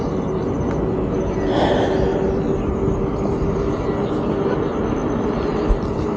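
Wind rumbling on the camera microphone with road noise from a moving bicycle, under a steady low hum.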